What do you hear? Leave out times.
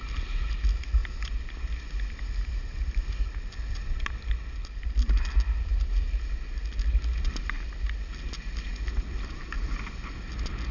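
Skis running and hissing through wet snow while skiing downhill in the rain, with wind buffeting the action-camera microphone in a low rumble and scattered sharp taps, likely raindrops hitting the camera housing.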